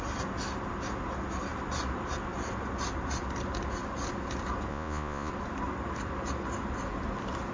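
Wooden graphite pencil scratching faintly on paper in many short strokes, drawing a row of zigzag spikes, over a low steady hum.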